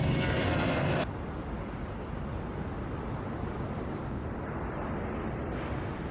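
Jet engines of a Boeing 737 at takeoff thrust as it climbs out, loud and steady, cutting off abruptly about a second in. Then quieter, steady jet-engine noise from an Airbus A330 on the runway.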